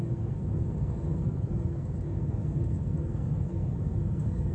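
Steady cabin noise inside an Airbus A319 on its landing approach: the rumble of the jet engines and the rush of air past the fuselage. A faint hum wavers in and out over it.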